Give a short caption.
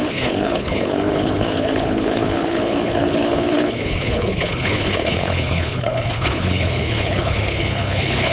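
Husaberg 650 cc single-cylinder four-stroke engine of a crosskart, heard from the driver's seat, under hard driving. Its revs climb and fall back again and again as the kart accelerates and slows for corners.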